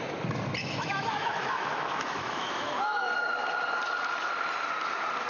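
Badminton doubles rally in a large indoor hall: sharp racket strikes on the shuttlecock at irregular intervals over a reverberant background of voices. About halfway through, a steady high tone starts and holds to the end.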